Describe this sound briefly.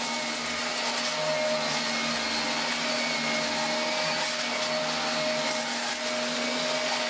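Dyson DC24 upright vacuum cleaner running steadily with a constant whine, sucking porridge oats up off a carpet.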